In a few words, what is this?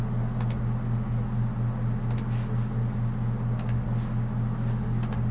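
computer mouse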